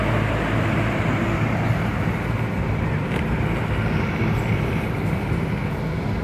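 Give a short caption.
Steady engine and tyre noise from inside a moving car's cabin.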